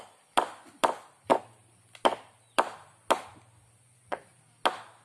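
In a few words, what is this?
hammer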